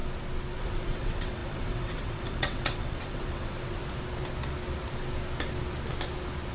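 Small screwdriver turning screws into a plastic robot-car chassis to fix a circuit board down: scattered, irregular light clicks of the tool on the screws, the loudest a quick pair about two seconds in. A steady low hum runs underneath.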